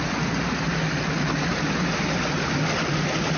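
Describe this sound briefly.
Shallow stream running over rocks: a steady rushing and trickling of water.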